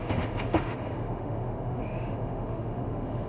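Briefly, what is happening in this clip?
Steady low hum inside a parked car.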